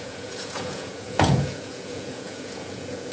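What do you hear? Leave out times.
Kitchen handling noises: a few brief scrapes and knocks.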